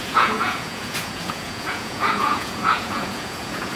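A dog barking: a few short barks, one just after the start and a cluster around two to three seconds in.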